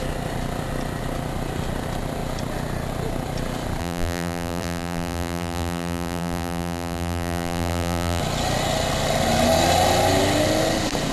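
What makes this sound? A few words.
car engine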